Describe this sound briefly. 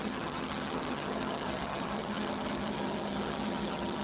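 Bundespolizei fire-fighting helicopter with a slung water bucket flying close.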